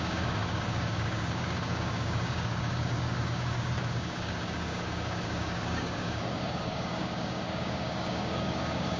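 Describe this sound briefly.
A vehicle engine idling steadily.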